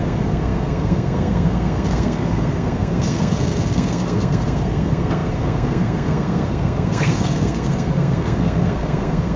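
Lead foil crinkling as it is rolled between the fingertips onto a hook, in four short crackly bursts over a steady low room hum.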